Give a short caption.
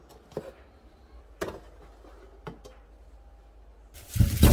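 Light clicks and knocks of a steel tray and a food container being handled.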